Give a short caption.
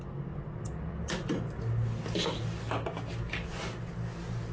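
Cooling fan of a home-built capacitor spot welder running with a steady low hum.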